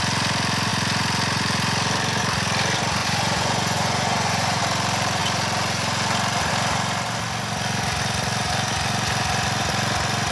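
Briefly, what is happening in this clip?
Small gasoline engine of a front-tine garden tiller running steadily as its tines churn dry soil.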